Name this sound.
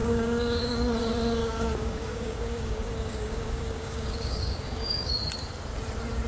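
insect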